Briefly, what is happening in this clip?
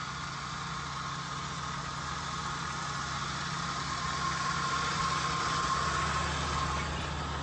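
1985 Jeep CJ-7 Laredo's engine idling steadily.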